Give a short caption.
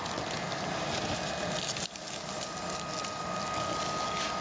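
Protective release film being peeled off the self-adhesive bitumen underside of an EPDM joint tape while the tape is pressed onto the wall by hand, crackling and rustling irregularly over a steady background hiss with a thin constant whine.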